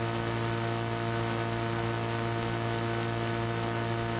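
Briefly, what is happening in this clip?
Steady electrical mains hum with a row of overtones and faint hiss, unchanging throughout.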